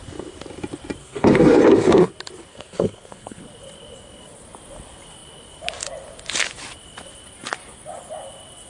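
A cricket trilling steadily in the background, with scattered footsteps and sharp clicks. About a second in, a loud rustling scuff lasts under a second.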